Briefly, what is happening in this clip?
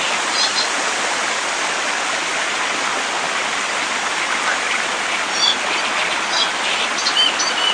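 Steady rush of flowing water, like a stream. Over it come three spells of short, high bird chirps.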